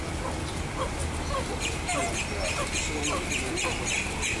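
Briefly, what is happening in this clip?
Background birds chirping.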